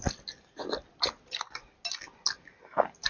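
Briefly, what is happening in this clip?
A person eating spicy bakso (meatball noodle soup) from a glass bowl with a spoon: a quick, irregular run of short slurps, chews and huffing breaths against the chili heat, with the spoon knocking on the bowl.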